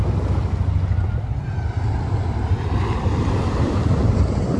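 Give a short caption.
Small waves breaking and washing up a sandy shore.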